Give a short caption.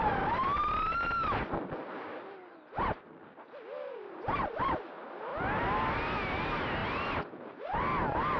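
FPV racing quadcopter's brushless motors whining as it flies, the pitch gliding up and down with the throttle. The throttle is chopped several times to near silence and punched back up in short bursts, with wind rushing past the onboard microphone.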